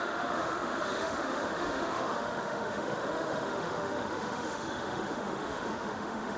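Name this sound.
helicopter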